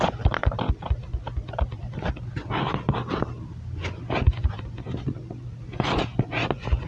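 A fox chewing and crunching on fish: irregular crunches and clicks, in quick bunches.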